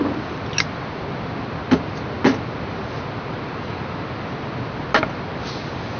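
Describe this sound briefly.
About eight sharp knocks and clicks at irregular intervals over a steady background hiss.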